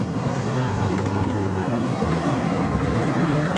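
Street traffic: vehicle engines running with a steady hum of road noise.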